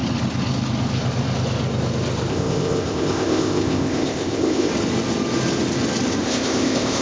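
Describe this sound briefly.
Double-stack freight train approaching and passing, its diesel-electric locomotives running under load and growing louder.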